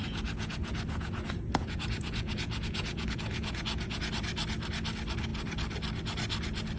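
A handheld scratcher tool scraping the latex coating off a paper scratch-off lottery ticket in quick, faint, repeated strokes. There is a brief pause with a small tap about a second in.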